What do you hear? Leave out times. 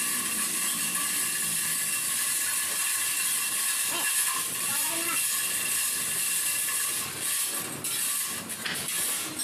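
3-ton manual chain block hoisting a steel pipe.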